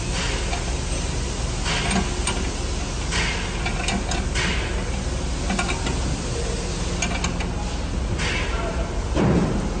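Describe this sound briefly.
Small metal clicks and scraping from hand work on a diesel injector nozzle clamped in a steel bench vise, over a steady low workshop hum. A louder clunk comes late on.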